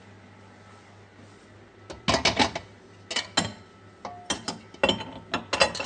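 Metal clanking and clicking as a stainless steel bowl and dough hook are fitted onto a commercial planetary stand mixer: quiet at first, then a quick run of sharp knocks lasting about four seconds.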